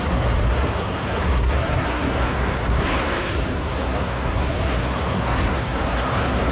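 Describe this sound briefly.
Ocean surf breaking and washing up onto the beach in a steady hiss that swells gently, with wind rumbling on the microphone.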